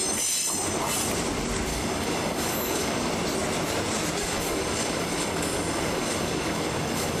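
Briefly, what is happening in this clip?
Loaded iron-ore gondola wagons of a freight train rolling past at steady speed, with the loud continuous rumble and clatter of steel wheels on the rails.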